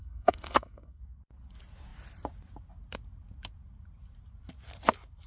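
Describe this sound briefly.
Fixed-blade knife cutting a red onion on a wooden board.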